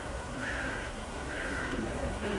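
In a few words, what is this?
bird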